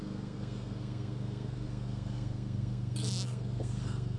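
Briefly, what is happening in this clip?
A steady low motor hum, with a few short clicks and scrapes as fishing line is tied onto a lure.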